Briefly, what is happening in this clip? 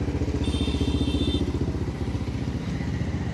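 Motorcycle engines running steadily, a close, pulsing engine drone.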